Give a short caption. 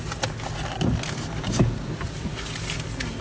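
Steady low hum inside a parked car's cabin, with scattered sharp clicks and taps. A few of the clicks are louder.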